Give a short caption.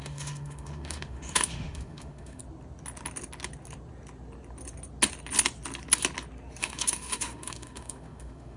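Small irregular clicks and taps of gold-tone metal hardware as a handbag's chain top handle is clipped onto its clasp rings.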